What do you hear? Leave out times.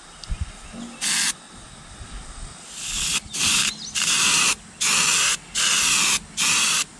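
Airbrush spraying acrylic base coat.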